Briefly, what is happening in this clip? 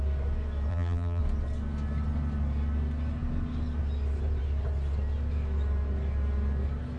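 Komatsu 875 forwarder's diesel engine running steadily, heard from inside the cab as a strong low drone with steady tones above it.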